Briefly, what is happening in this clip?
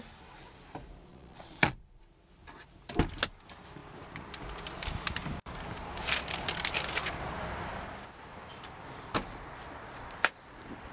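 Handling noises inside a parked car's cabin: a few sharp clicks and knocks.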